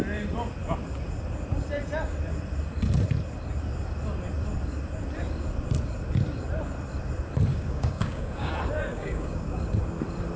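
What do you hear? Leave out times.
Distant shouts of footballers calling to each other during five-a-side play on artificial turf, over a low steady rumble. Several sharp thuds of the ball being struck are heard.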